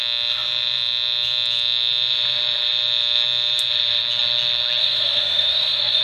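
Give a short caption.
1964 Panasonic R-8 transistor radio running on bench power, its speaker putting out a steady buzzing hum with a strong high whine and a few faint clicks: a lot of noise instead of a clear station.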